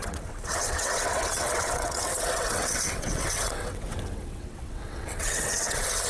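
Fishing reel being cranked in two spells with a short pause between, winding in line on a hooked catfish.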